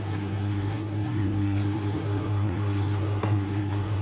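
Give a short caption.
A spatula scrapes and stirs rice in a nonstick wok.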